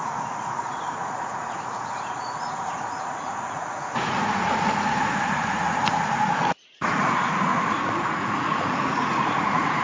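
Steady outdoor background noise with a faint held tone. It changes abruptly at edit cuts and drops out to near silence briefly about six and a half seconds in.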